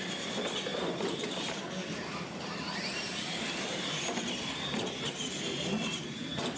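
Electric R/C monster trucks driving on a concrete floor: a high-pitched motor and gear whine that rises and falls with the throttle, over a steady noise of tyres and running gear.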